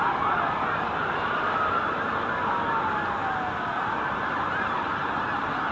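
Several emergency-vehicle sirens wailing at once, their pitches rising and falling and overlapping, over a steady background rush.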